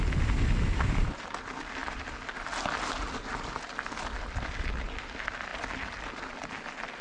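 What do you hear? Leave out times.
Mountain bike riding on a gravel track.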